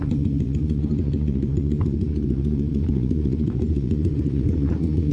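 Motorcycle engine idling close by: a steady, loud low rumble with no revving.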